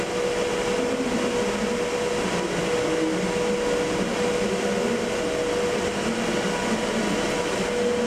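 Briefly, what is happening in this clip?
Railway noise at a station.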